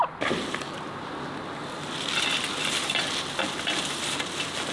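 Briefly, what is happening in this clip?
Domestic fowl calling.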